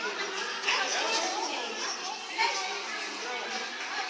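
Several people talking over one another, a jumble of overlapping voices with no single clear speaker, with a couple of briefly louder moments.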